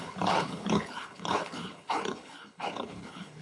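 Pigs grunting in a run of short, irregular grunts.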